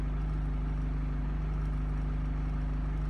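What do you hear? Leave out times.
Bus engine and drivetrain running steadily, heard from inside the passenger cabin as a constant low drone.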